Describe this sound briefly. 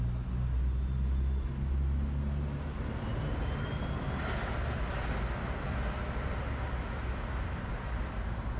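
Road traffic on a city street: steady engine rumble and tyre noise from passing cars, buses and lorries.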